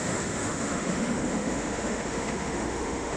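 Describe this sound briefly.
Backhoe loader's diesel engine running steadily while its front bucket pushes a heap of snow.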